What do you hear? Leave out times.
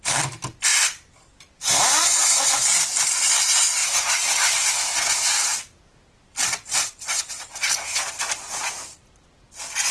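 Can of compressed air spraying to blow dust out of a computer's insides.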